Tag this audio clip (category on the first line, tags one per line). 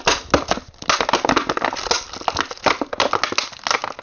Sound effects > Objects / House appliances
Blue-brand
Blue-Snowball
bottle
crush
foley
plastic
soda